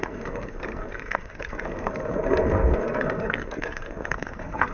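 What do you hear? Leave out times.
Underwater sound picked up by an action camera held below the surface: a muffled wash of moving water with many small crackling clicks and a few louder low swells.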